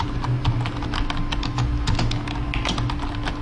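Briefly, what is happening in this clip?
Computer keyboard being typed on: a fast, irregular run of key clicks, faint, with a steady low hum underneath.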